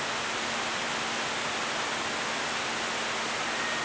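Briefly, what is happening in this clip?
Steady, even hiss with a faint low hum under it; no owl is calling.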